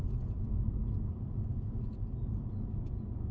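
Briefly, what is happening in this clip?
A car driving, with a steady low rumble of road and engine noise and a few faint ticks and knocks.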